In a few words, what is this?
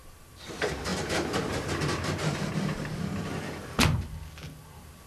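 elevator door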